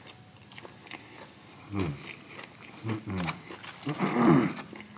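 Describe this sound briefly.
A person biting into and chewing a biscuit filled with fried chicken, close to the microphone: crisp crunches of the breading and wet chewing all through, with a few brief vocal sounds from the mouth.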